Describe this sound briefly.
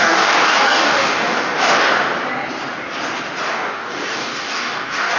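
Indistinct voices and noise echoing in a large hall.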